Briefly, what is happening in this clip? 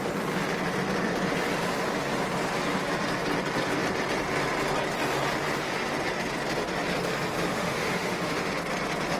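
Automatic wall-rendering machine running as its plastering hopper climbs the mast, spreading gypsum mortar onto a block wall: a steady mechanical clatter.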